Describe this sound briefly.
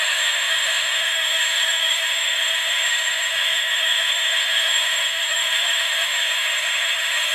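The soundtrack of a model railroad video played through a computer's small speakers, with no bass: a steady hissy running noise.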